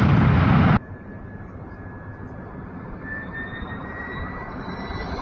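Airbus A319-111's CFM56 jet engines: a loud rush of engine noise as the airliner rolls out after touchdown, cut off abruptly about a second in. Then the same airliner is heard distant on approach, a high engine whine that rises slightly in pitch and grows louder.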